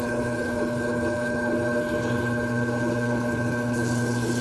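Electric potter's wheel motor running at a steady speed: a constant hum of several fixed tones.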